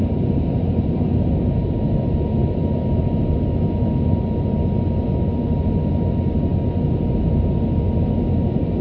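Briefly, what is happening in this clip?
Helicopter turbine engine and rotor running steadily on the ground, heard inside the cabin: a steady engine noise with a thin whine over it.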